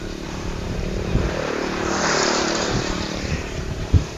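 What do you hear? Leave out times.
A vehicle driving past.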